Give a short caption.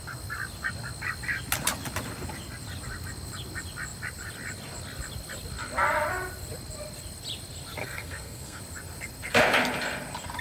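A small flock of ducks quacking in short, repeated calls.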